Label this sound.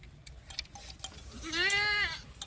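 farm animal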